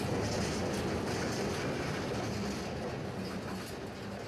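Freight cars rolling past close by, their steel wheels running on the rails in a steady rumble that grows quieter toward the end.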